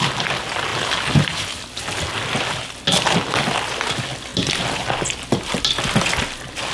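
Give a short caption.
Gloved hands tossing young radish and napa cabbage kimchi in a runny chili seasoning in a stainless steel bowl: continuous wet squelching and rustling of leaves, with irregular sharp clicks.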